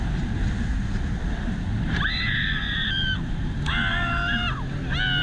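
Jet ski riders screaming: three long, high-pitched screams, the first about one and a half seconds in and the last still going at the end, over the steady rush of wind, spray and the jet ski's engine.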